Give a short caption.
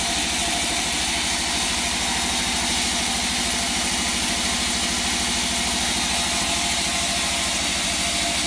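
Large vertical band saw running steadily as a plank of hard wangkal wood is fed through the blade, a continuous machine drone that barely changes.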